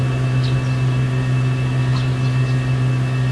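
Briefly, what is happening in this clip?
A steady low hum, with a few faint, short bird chirps now and then.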